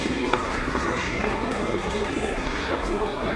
Epicentr, Zaporiz'ke Hwy, . Dnipro, Ukraine - Epicentr [Dnipro]
Dnipropetrovsk Oblast, Ukraine, 27 May 2017